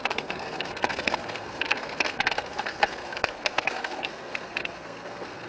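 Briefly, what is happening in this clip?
Bicycle rattling and clicking as it rolls over a rough, patched asphalt path, in bouts of dense rattle over a steady rush of wind and tyre noise.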